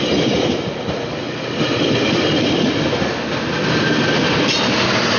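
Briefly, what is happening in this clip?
GO Transit bilevel passenger coaches rolling past close by with a steady clatter of wheels over the rail joints.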